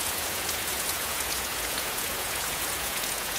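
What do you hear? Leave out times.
A steady, even hiss with faint scattered ticks running through it.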